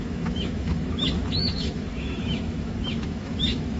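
Small songbird calls: short, high, arched chirps repeated every half second or so, over a faint steady low hum.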